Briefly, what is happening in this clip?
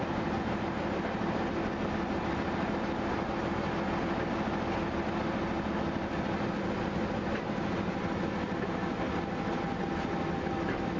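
Walker railmotor's diesel engine running steadily as the railcar rolls along the track, heard from inside the cab.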